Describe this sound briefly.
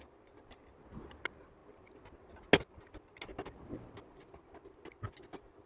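Irregular metallic clicks and clinks of a hand tool and steel bolts on the aluminium clutch cover of a Honda CG125 engine as the cover bolts are fitted and tightened, a few knocks louder than the rest.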